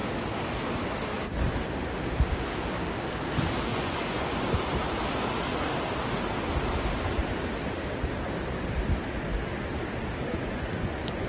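Steady rushing of the Capilano River's water through the rocky canyon, with wind gusting on the microphone.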